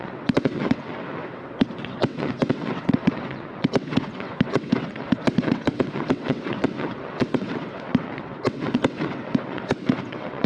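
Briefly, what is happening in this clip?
Consumer firework cake firing continuously, a rapid string of sharp pops and bangs as shots launch and burst. The shots break into crackling stars.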